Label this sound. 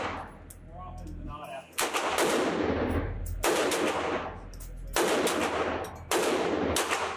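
pistol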